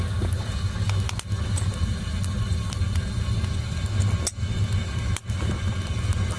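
Wood fire burning in a small wood stove, with sharp crackles and pops from the logs about once a second over a low steady rumble.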